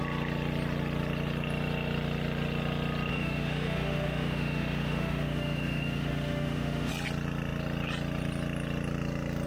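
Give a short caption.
An engine-driven water pump running steadily as it pumps a pond dry.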